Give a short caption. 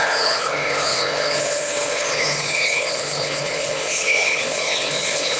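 Aimex DT-6502 electric pressure washer running with a steady motor hum, spraying foam through a foam cannon with a hiss of spray.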